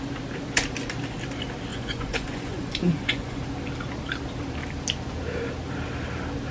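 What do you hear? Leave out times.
Close-up eating sounds of someone biting and chewing sauce-coated corn on the cob: scattered sharp clicks and crunches of the kernels with wet mouth noises.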